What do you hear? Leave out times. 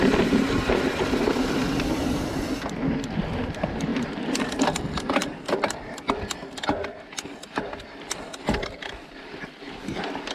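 Mountain bike riding down a dirt singletrack, heard from a chest-mounted camera: wind rushing over the microphone and tyres rumbling over the trail.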